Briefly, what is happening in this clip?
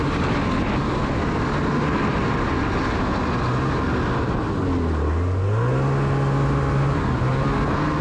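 Snowmobile engine running at trail speed under wind rush, heard from the rider's seat.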